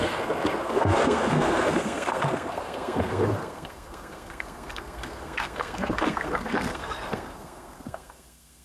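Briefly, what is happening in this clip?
Water churning around a Greenland kayak as it is rolled.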